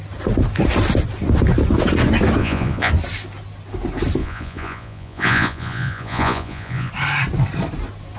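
A pug breathing noisily and scuffling as it plays with a cat, in irregular bursts that are loudest about one and a half to two and a half seconds in, over a faint steady low hum.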